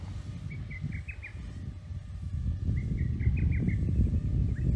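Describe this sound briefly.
Wind rumbling on the microphone while a small bird calls in three quick series of short chirps. Early on, the steady whine of the electric RC plane's motor and propeller fades away as the plane climbs off.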